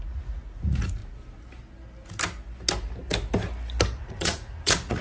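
Thick glossy silver slime being pressed and poked with the fingers, giving a soft squelch about a second in and then a run of sharp sticky clicks and pops, a few a second.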